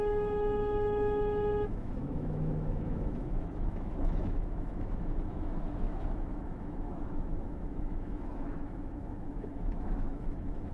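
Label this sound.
car horn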